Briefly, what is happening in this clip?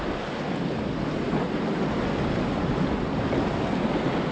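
Sea waves washing and breaking against the concrete tetrapods of a breakwater, with wind buffeting the microphone.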